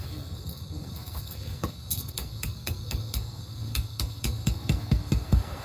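Hammer driving a tent stake into sand: a quick run of sharp, clinking blows, about three or four a second, starting about two seconds in and cut off abruptly near the end.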